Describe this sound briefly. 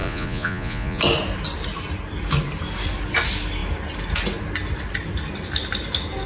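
Pieces of raw fish being set by hand into a glass bowl.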